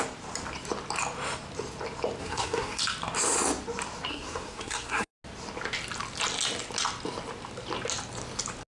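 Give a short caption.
Close-miked mukbang eating sounds: slurping spicy-broth rice vermicelli and biting and chewing large beef meatballs (bakso), with irregular wet smacks and clicks. The sound is broken by three brief dropouts.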